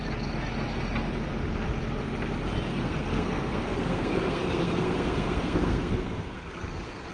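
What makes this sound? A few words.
backhoe loader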